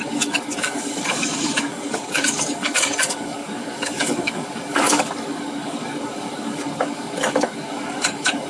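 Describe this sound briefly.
Scattered small clicks and knocks of plastic and metal parts of a portable CD player being handled and pressed together during reassembly.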